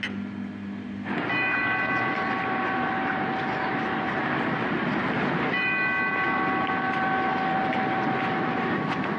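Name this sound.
whistle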